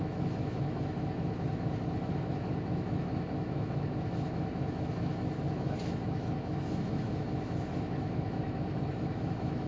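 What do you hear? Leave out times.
Diesel engine of a Nissan Diesel KK-RM250GAN city bus running steadily at an even pitch, heard from inside the bus.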